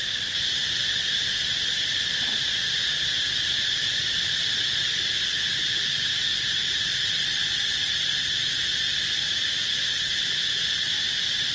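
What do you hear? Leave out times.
Steady insect chorus: a continuous high-pitched drone that holds the same level throughout, without a break.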